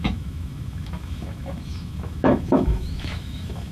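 Men quietly drinking beer from glass mugs, then two short knocks about two and a half seconds in as the heavy glass mugs are set down on the table.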